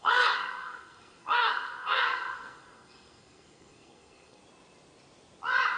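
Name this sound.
crow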